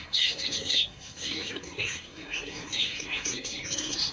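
Small birds chirping in quick, irregular bursts, with the low cooing of domestic pigeons underneath.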